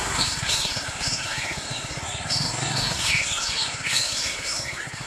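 Birds chirping and calling, with many short, quick calls one after another, over a low, steady mechanical rumble.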